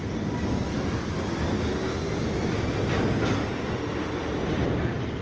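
R42 subway train pulling out and running off down the tunnel: a steady rumble and clatter of wheels on the rails, with a faint wheel squeal and a brief harsher screech about three seconds in.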